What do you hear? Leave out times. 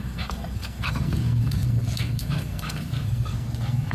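Pit bull-type dog panting and growling low while hanging by its jaws from a tire on a spring pole.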